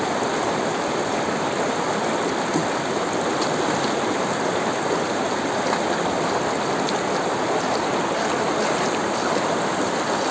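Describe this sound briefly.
Shallow river running fast over rocks in small rapids: a steady rushing of water.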